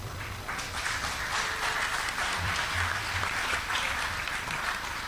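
Audience applauding: a dense spell of many hands clapping that begins about half a second in.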